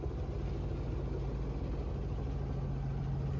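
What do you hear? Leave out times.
Helicopter engine and rotor running steadily, heard from inside the cabin: a constant low drone with a strong steady hum.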